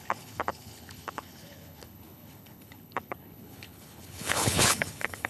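Short sharp clicks, mostly in pairs. About four seconds in comes a loud, half-second splash of a snakehead striking at the surface, followed by a quick run of four clicks.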